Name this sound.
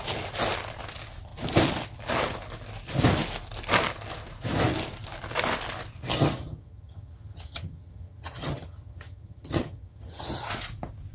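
plastic bag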